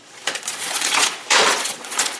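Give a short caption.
Rummaging through a pantry.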